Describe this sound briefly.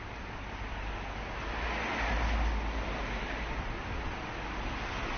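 Road traffic on a wet city street: car tyres hissing on the wet asphalt over a low rumble.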